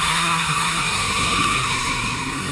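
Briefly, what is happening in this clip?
Snowmobile engine running under way.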